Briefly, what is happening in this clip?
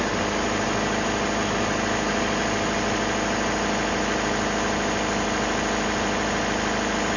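A hydraulic portable sawmill's engine running steadily at idle, driving the mill's hydraulics while the head and legs are set.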